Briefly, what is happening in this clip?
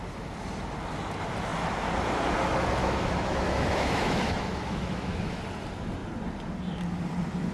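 Road traffic passing on the adjacent street: a steady low rumble.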